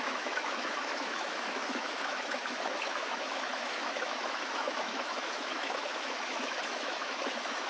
Kneža, Most na Soči, Slovenia - A Bee Stream in the Valley Of Baska Grapa
A tributary of a brook in the Valley Of Baska Grapa
TASCAM DR100-MKIII
Audio Technica 897 Line+Gradient Shotgun Microphone
Walking on the tributary up & down to get some interesting moments, while placing the boom pole in the right direction of the water source.